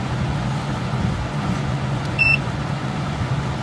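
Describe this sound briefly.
Keypad beeps of a Softland handheld bus ticketing machine as its keys are pressed.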